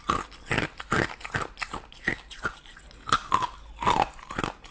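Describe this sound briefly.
Hard ice cubes bitten and crunched between the teeth, close-miked.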